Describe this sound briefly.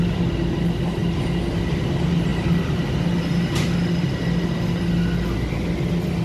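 TTC subway train pulling into an underground station platform.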